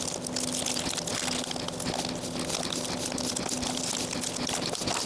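Blue painter's tape being peeled off a 3D-printed mould and cured silicone: a run of irregular crackling and ticking as the tape pulls away.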